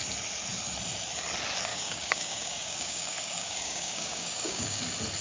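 Steady sizzling hiss from the hot kadai on the fire, with one sharp click about two seconds in.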